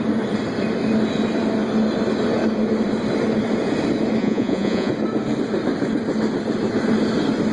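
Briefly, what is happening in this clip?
A CSX intermodal freight train of semi-trailers on flatcars rolling past. Its steel wheels make a steady noise on the rails, with a constant hum running under it.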